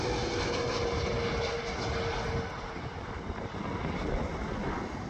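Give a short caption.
Jet engines of a British Airways Airbus A320-family airliner on final approach with its gear down, passing low overhead.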